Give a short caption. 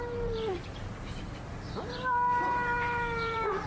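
Two domestic tabby cats in a standoff, caterwauling at each other.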